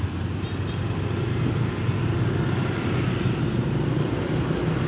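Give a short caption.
Motorcycle engine running at low speed in slow street traffic, with the steady drone of other motorbikes and scooters close around.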